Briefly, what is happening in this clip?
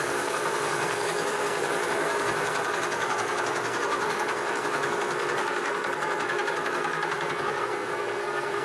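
Bridgeport vertical milling machine running and cutting the base of a feed nut.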